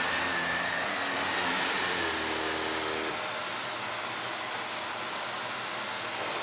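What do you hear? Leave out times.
Upright vacuum cleaner running steadily with a high motor whine as it is pushed over a rug. A few light crunches and clicks come from crumbs and debris being sucked up.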